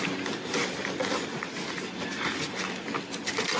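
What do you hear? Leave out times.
Brown paper lunch bags rustling and crinkling as a stack of them is folded in half and the crease pressed flat by hand.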